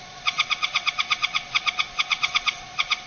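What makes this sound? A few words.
metal clinking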